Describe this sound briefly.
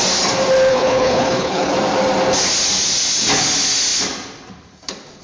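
Adhesive tape slitting machine running in three cutting cycles: loud steady hissing as the spindle turns the tape log against the rotary knives, each cycle opening with a brief steady tone.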